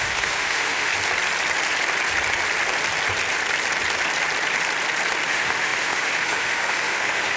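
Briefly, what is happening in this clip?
Audience applauding a live big band.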